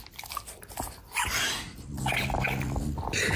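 French bulldog snuffling and mouthing rubber balls, with small clicks and crunches of teeth on rubber and a low drawn-out sound about two seconds in.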